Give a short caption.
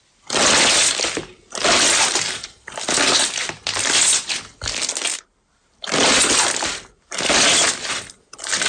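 Hands squeezing and pressing slime.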